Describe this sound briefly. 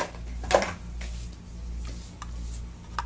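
Scattered small plastic clicks and taps from a Huawei pocket WiFi router being handled, its back cover taken off and the unit turned over in the hands.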